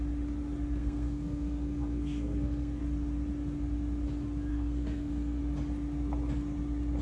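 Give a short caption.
A steady machine hum with one held tone, and a few faint light clicks from a worn universal joint rocked back and forth by hand. The joint has play because a needle bearing has come out of one of its cups.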